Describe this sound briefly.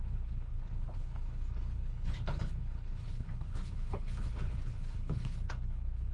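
Boat engine running, a low, steady rumble at a constant level.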